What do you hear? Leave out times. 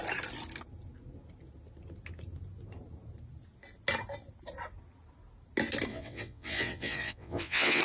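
Ice and liquid clinking and rattling in a glass mason jar in several separate bursts.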